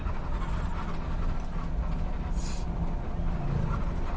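Intercity bus under way, heard from the driver's cab: steady, loud engine drone and road rumble, with a short hiss about two and a half seconds in.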